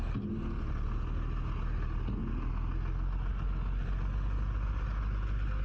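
Motor grader's diesel engine running steadily with a constant low drone.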